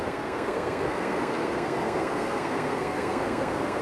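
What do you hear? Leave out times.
Ocean surf breaking and washing up a sandy beach: a steady rushing noise that swells and eases gently.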